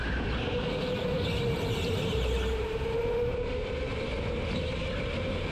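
Go-kart running at speed through corners, its motor a steady whine that dips slightly in pitch and comes back up, over a continuous low rumble.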